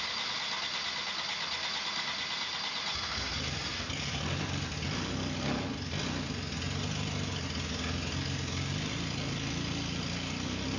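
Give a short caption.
Specialist Components 1293cc A-series race engine in a classic Mini, with no exhaust fitted, started for the first time from cold.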